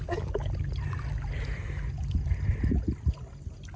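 Shallow seawater trickling and lapping among rocks in a tide pool, over a steady low rumble, with a few soft knocks about three seconds in.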